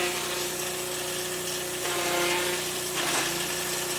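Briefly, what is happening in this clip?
Small petrol engine driving a 2-in-1 chaff cutter and grain mill, chopping green stalks while grinding grain at the same time. The engine's note dips briefly again and again as it labours under the load of the feed.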